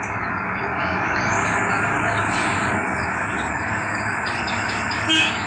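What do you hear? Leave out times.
Steady rumble of a reach stacker working a shipping container.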